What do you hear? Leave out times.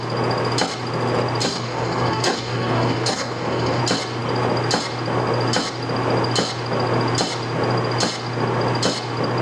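A lathe facing a cast iron bracket in an interrupted cut.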